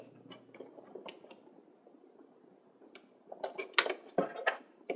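Chipboard pieces handled and pressed together on a tabletop, making scattered small clicks and taps, with a busier run of sharper taps and scrapes about three and a half to five seconds in.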